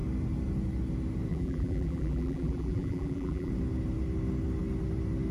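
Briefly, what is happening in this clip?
Boeing 757-200's twin turbofan engines at takeoff power, heard inside the cabin from a seat over the wing: a loud, steady rumble with a sustained engine hum during the takeoff roll.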